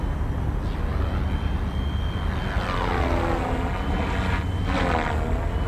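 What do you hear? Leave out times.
FlyWing FW450 V2 electric RC helicopter's rotors and motor whining as it flies 3D manoeuvres. The pitch rises and falls and the sound swells several times as it swoops about, over a steady low rumble.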